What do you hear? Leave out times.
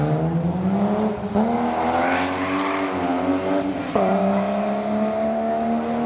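Rally cars' engines revving hard as one car after another drives the stage. The pitch climbs and drops again and again as the drivers work through the gears.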